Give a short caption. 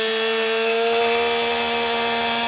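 Stihl two-stroke chainsaw running at full throttle, ripping lengthwise through a log on a small chainsaw mill.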